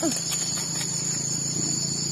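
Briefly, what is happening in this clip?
Steady high-pitched chirring of insects in grass.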